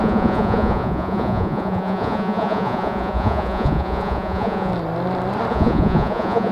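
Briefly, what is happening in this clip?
Cheerson CX-20 quadcopter's brushless motors and propellers whining in flight, heard through the camera mounted on the drone; the pitch of the whine rises and falls again and again as the throttle changes, over a low rumble of wind noise.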